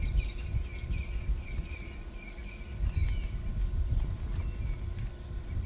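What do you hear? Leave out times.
Insects chirping in a fast, even, pulsing trill.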